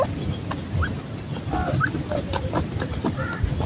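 Grey francolins calling: one short, loud call with a dipping-then-rising pitch right at the start, followed by a few faint soft chirps amid small clicks and rustles.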